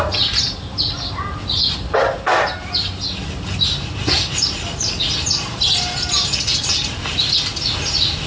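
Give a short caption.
Sand being sifted by hand through a wire-mesh screen: irregular rustling and scraping of sand across the mesh, broken by a few sharp knocks.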